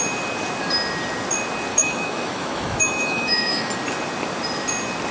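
Wind chime ringing in irregular strikes, several clear tones at different fixed pitches overlapping, each note ringing out for under a second.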